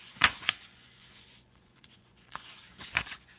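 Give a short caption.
Paper pages of a book being turned and handled close by: irregular papery rustles with a few sharp flicks.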